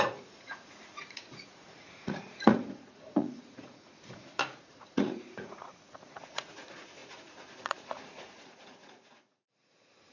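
Scattered light clicks and knocks of metal soldering tools against copper gutter lining. The sound cuts out briefly near the end.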